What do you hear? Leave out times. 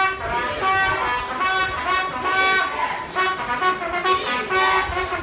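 A horn tooting short blasts on one steady pitch, over and over in a rhythm, over crowd voices in the stands.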